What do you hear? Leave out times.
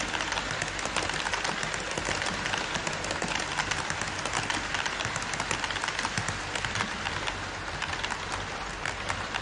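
HO-scale model trains rolling close by on Kato Unitrack: a steady rattle of small metal wheels with dense fine clicks over the rail joints.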